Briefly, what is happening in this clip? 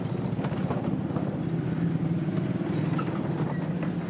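A steady, loud, low mechanical drone that runs unbroken.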